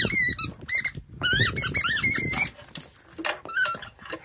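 A Shiba Inu chewing a pink rubber squeaky ball, making it squeak over and over in quick runs, with a short break about a second in and a few more squeaks later on.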